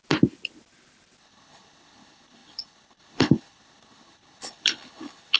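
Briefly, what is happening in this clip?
Scattered soft clicks and taps.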